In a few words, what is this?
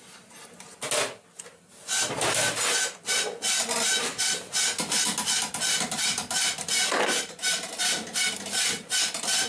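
screwdriver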